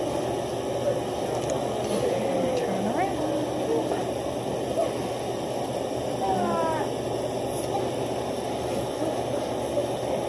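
Indistinct, murmured talk from several people, with no clear words, and a few brief high voice glides now and then.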